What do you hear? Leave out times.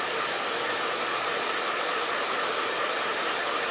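Hand-held hair dryer blowing steadily on a client's hair.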